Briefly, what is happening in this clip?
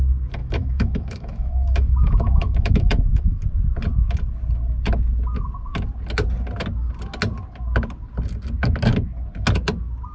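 Key in the worn-out ignition lock cylinder of a 1996 Toyota Tacoma being turned and worked by hand: a long run of irregular sharp clicks and taps over a low rumble.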